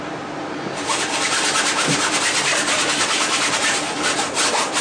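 A paintbrush scrubbing oil paint onto a stretched canvas in quick back-and-forth strokes, about eight a second, starting about a second in.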